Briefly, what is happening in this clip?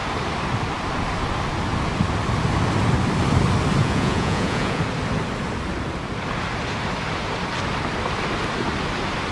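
Ocean surf breaking on a sandy beach.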